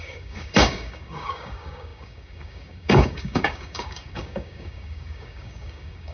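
Hardwood firewood being split by hand with a heavy splitting tool: two sharp strikes about two and a half seconds apart, the second followed by a few lighter knocks.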